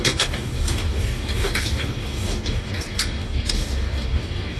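Home-built three-axis CNC router running: a steady low hum with scattered, irregular light ticks and clicks.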